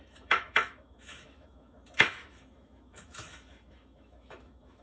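A chef's knife cutting a red bell pepper on a plastic cutting board: a few sharp knocks of the blade striking the board. Two come in quick succession about half a second in, the loudest just after two seconds, then a few fainter ones.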